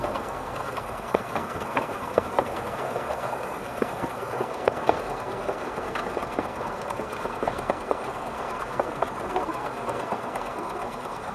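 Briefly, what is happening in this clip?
A 12¼-inch gauge steam locomotive built by the Exmoor Steam Railway, running along the track as heard from its footplate: a steady mechanical clatter of exhaust, motion and wheels, full of small rapid clicks.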